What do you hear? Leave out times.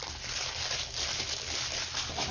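Small zip-top plastic bags of diamond-painting drills crinkling as they are picked up and sorted by hand.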